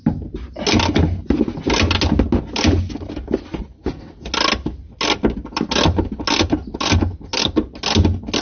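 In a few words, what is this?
ratchet wrench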